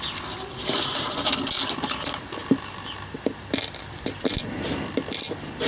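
Surface-mount LEDs being worked out of their plastic carrier tape with a short tearing rustle, then tumbling onto cardboard and being nudged with metal tweezers: a scatter of small sharp clicks and taps, the loudest just after one and a half seconds in.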